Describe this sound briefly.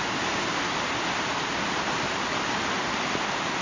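Heavy rain and fast-running floodwater making a steady, dense rush of water noise that shifts in tone a few times.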